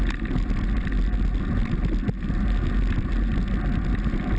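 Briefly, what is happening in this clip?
Mountain bike descending a gravel single track: wind buffeting the action camera's microphone and the tyres and frame rattling over the rough trail, a loud, deep, continuous rumble.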